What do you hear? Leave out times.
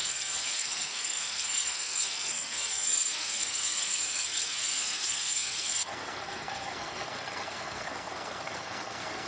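Steady rushing hiss of spray and water as a landing craft runs through the sea.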